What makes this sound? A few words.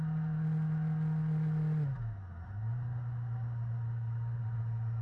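motorcycle engine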